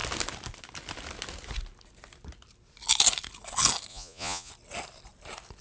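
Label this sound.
potato chips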